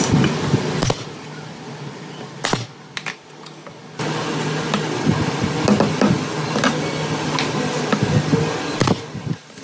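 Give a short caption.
Pneumatic brad nailer firing several sharp shots into pine slats, with lighter clicks of small wooden pieces being handled, over a low steady hum.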